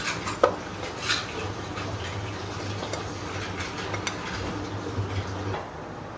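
A metal spoon scraping and tapping a plate as ground spices are pushed off it into a food processor bowl: faint scraping with a few light clinks.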